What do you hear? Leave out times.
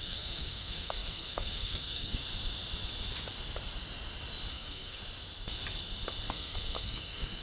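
Night insects chorusing in a steady, dense, high-pitched trill.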